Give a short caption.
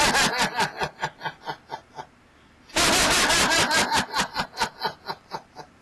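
A man laughing heartily in two loud bouts.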